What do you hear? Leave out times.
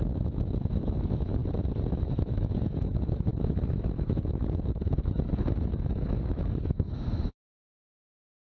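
Steady wind rush on the microphone of a camera on a BMW R1200GS riding at road speed, with the bike's running and road noise under it and a faint steady high whine.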